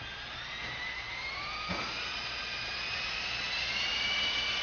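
Electric motors and coaxial twin rotors of an Art-Tech 400-class RC helicopter spinning up for takeoff. The whine rises slowly in pitch and gets louder, with a light tap about two seconds in.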